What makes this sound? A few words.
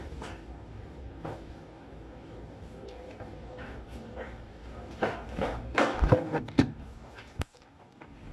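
handling noise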